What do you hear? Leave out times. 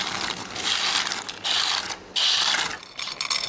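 Kitchen sounds.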